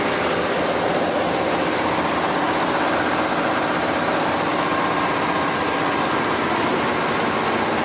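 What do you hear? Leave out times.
Multi-head industrial embroidery machine stitching at high speed: a loud, steady, rapid mechanical clatter from its needle heads, with faint steady tones running through it.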